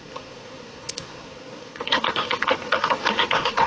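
Computer keyboard: a single keystroke about a second in, then a quick run of keystrokes lasting about two seconds as a pass phrase is typed in.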